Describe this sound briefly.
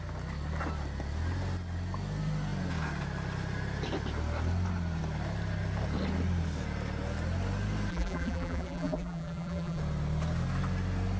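Jeep rock crawler's engine revving up and down repeatedly as it crawls up a steep rock ledge, with a few short knocks along the way.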